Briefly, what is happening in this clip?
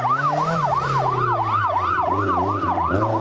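A rally course car's siren warbling fast over car engines.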